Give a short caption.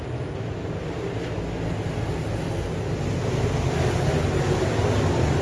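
Dirt late model race cars with GM 604 crate V8 engines running laps on the oval.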